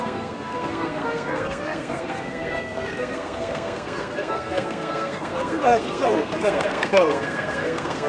Saint-Gilles, Belgium - The Accordion player in the market
The busker in the market street, playing accordion. Audio Technica BP4029 and FOSTEX FR-2LE.
Région de Bruxelles-Capitale - Brussels Hoofdstedelijk Gewest, België - Belgique - Belgien, European Union, 20 June